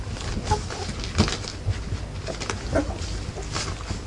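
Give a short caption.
Three-week-old rough collie puppies scuffling and scrabbling about on fleece bedding around their mother: scattered soft rustles, pad-and-claw scratches and small snuffling noises.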